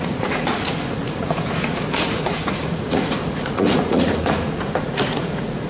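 Door water barrier being pressed by hand onto its gooey sealant on the door's inner panel: soft rustling with scattered light clicks and taps, a few louder ones about three and a half seconds in.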